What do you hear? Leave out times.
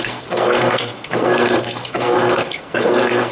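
Electrolux Silent Control LAC12 top-load washing machine's four-blade agitator churning a load of towels and bedding at high water level in normal (non-turbo) agitation.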